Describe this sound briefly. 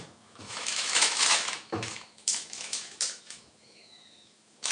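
Plastic food packets crinkling as they are handled and packed into a wicker basket. The crinkling comes in four spells with short pauses between them.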